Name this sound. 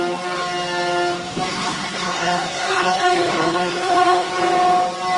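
motor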